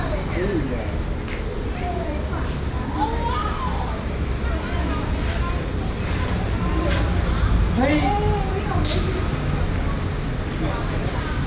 法治公園, Da’an Dist., Taipei City - in the Park
in the Park, The elderly and children